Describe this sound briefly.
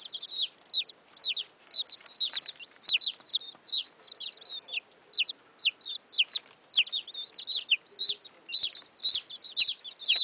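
A brood of baby chickens peeping.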